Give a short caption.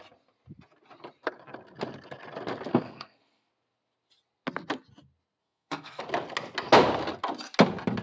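Hard plastic clattering, knocking and snapping in several bursts as the lower clip panel of a mini-split indoor head is worked loose from its plastic locking clips.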